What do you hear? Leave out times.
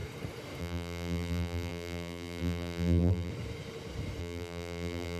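Freight wagons rolling past: a steady rumble of steel wheels on rail.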